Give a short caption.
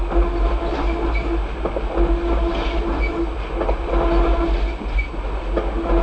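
A Pågatåg electric multiple unit (Alstom Coradia Nordic X61) runs past along the platform.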